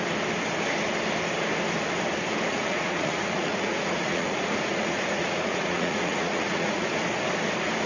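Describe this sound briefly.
Rain falling steadily: an even hiss with no breaks or changes.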